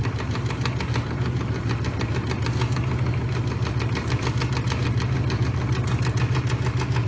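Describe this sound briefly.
Homemade magnet-motor machine of flywheels, crankshaft and rocking linkages running steadily: a fast, even clatter of its moving parts over a low motor hum.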